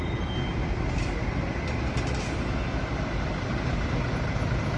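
Tour coach moving slowly past at close range, its diesel engine running with a steady low rumble.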